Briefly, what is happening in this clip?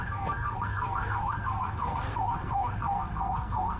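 An emergency-vehicle siren in a fast yelp.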